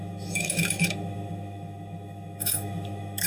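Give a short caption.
Short bursts of rustling and clicking as human hair is pushed and smoothed under the needle of an industrial sewing machine, over a steady low hum.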